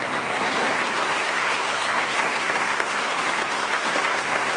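Audience applauding: steady, dense clapping from a seated crowd.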